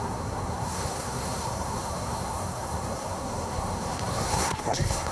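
Driver striking a golf ball off the tee: one sharp metallic crack about four and a half seconds in, over a steady outdoor hiss.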